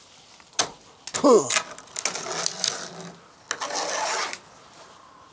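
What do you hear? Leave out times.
Screen mesh and plastic spline being pulled out of a vinyl Screen Tight screen track by hand.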